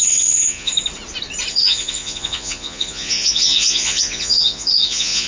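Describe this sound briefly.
A mixed flock of small exotic aviary finches, among them Gouldian finches, parrotfinches and zebra finches, chirping and calling continuously in rapid high twitters.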